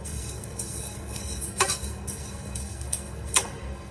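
Steel spoon stirring dry-roasting coriander seeds, peanuts and coconut in a steel pan: the seeds rustle and the spoon scrapes, with two sharper clinks of spoon on pan, about two seconds in and again a second and a half later. A steady low hum runs underneath.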